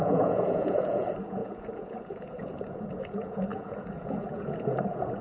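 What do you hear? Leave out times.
Underwater ambience: a steady watery hiss.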